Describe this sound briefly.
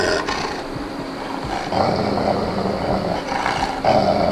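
An animal growling, in about three drawn-out growls.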